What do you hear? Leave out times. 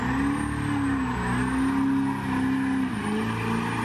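Chevrolet Silverado pickup doing a burnout: the engine is held at high revs, its pitch climbing and dipping several times, over the steady noise of rear tyres spinning on pavement.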